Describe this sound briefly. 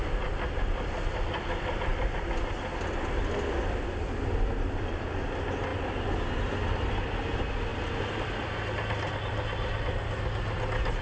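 Heavy diesel earthmoving machinery running steadily with a continuous rattling clatter.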